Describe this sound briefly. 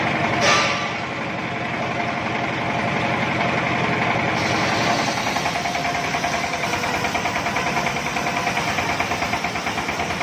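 Home-built belt-driven circular sawmill running steadily while its blade rips a teak log lengthwise.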